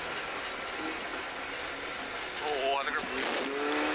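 Rally car engine running, heard inside the cabin, with a steady note as the car runs along a snow-covered stage. About three seconds in, the revs rise sharply and there is a brief loud burst of noise as the car slows for a bend.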